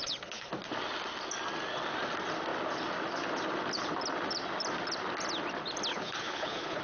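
Small birds chirping: quick, high, short notes, many dropping in pitch, scattered through, over a steady rumbling background noise.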